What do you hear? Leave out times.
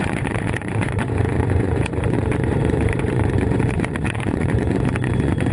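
Yamaha VMAX 1700's V4 engine running as the motorcycle is ridden through a series of bends, with wind rushing over the on-bike microphone.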